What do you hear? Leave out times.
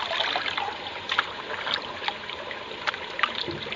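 Shallow running stream trickling while vegetables are rinsed in it by hand, with irregular splashes as tomatoes and onions are swished about and water pours off a bunch of greens lifted out of the stream.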